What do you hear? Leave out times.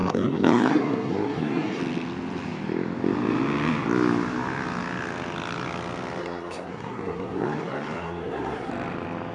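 Motocross dirt bikes riding hard past on a dirt track, their engines revving up and down through the gears.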